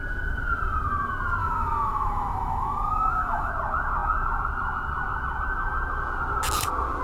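Emergency vehicle siren wailing, its pitch sliding slowly down and back up, then warbling fast from about three and a half seconds in before sliding down again, over a low rumble. A brief sharp click near the end.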